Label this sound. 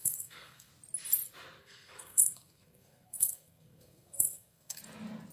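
ankle bells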